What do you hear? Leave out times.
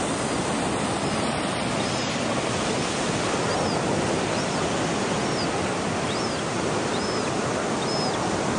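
Ocean surf rushing and breaking over the rocks, a steady wash of noise.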